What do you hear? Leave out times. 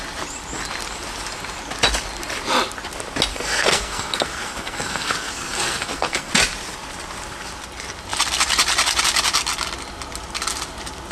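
Cooking at a gas camp stove: scattered clinks and knocks of a metal pot, lid and utensils.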